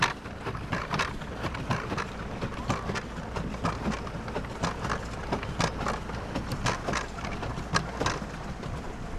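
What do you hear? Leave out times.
Water splashing and churning irregularly around a moving pedal boat, with wind rumbling low on the microphone.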